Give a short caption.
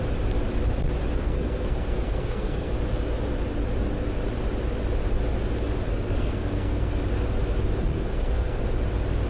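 Steady loud machinery hum of running chiller equipment: a low drone with several steady tones over it, unchanging throughout.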